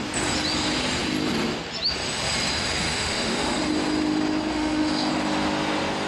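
A vehicle passing: a steady low hum under a rushing noise that builds, holds and fades away near the end. Short high rising chirps sound every second or two.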